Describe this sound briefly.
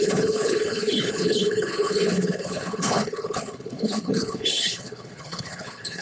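Steady road and engine noise of a moving vehicle with a low, even hum.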